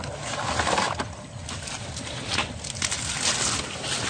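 Water hyacinth stalks and leaves rustling and wet mud squelching as a barefoot man digs by hand and steps through the tangled plants, in a few uneven swells, the loudest about three and a half seconds in.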